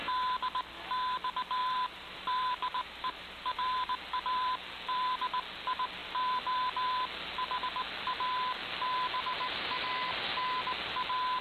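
Morse code: a single tone of about 1 kHz keyed in dots and dashes, heard through a shortwave AM receiver over steady hiss. The hiss swells briefly near the end as the signal fades.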